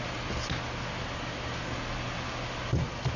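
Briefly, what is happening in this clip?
Light thumps and scuffles of a cat and small dogs pouncing and scrambling on the floor.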